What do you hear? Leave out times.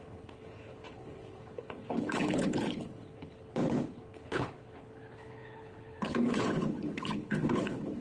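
Chunks of purple sweet potato dropped one by one into a metal pot of liquid, each landing with a splash.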